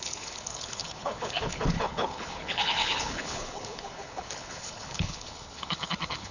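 Goats bleating: one short call about three seconds in and another near the end, among a few dull knocks.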